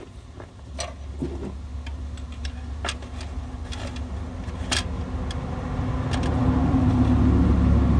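Low engine drone growing steadily louder, with several sharp clicks and knocks in the first half.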